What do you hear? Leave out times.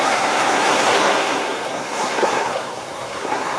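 Heavy surf breaking against a rocky shore and concrete tetrapods.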